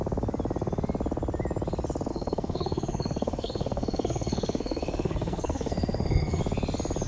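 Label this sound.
sound effect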